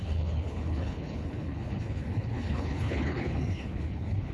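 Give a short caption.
Double-stack intermodal well cars loaded with containers rolling past close by: a steady, deep rumble of steel wheels on rail that runs without a break.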